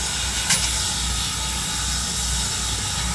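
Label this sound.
steam locomotive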